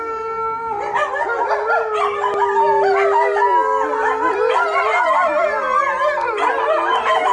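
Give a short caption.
Several dogs howling together in a chorus, their overlapping voices at different pitches wavering up and down the scale.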